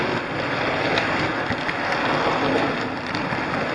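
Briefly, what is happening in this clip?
HO scale model train running along its track, heard from a camera riding on board: a steady rumble of wheels and motor with a few light clicks.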